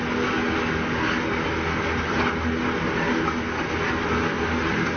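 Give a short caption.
Loaded iron-ore train passing: its GDU hopper wagons' steel wheels running steadily over the rails, a continuous even noise with a low steady hum underneath.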